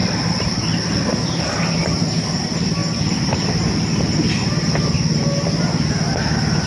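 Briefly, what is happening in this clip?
Insects droning steadily at one high pitch, with a few faint ticks.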